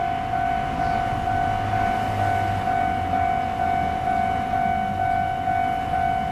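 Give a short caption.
Railway level-crossing warning bell ringing, a rapid, evenly repeated ding on one steady pitch, warning that a train is approaching.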